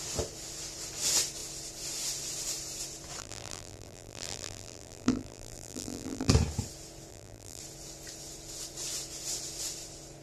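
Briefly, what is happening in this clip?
Light knocks and rustles from someone moving close to the microphone.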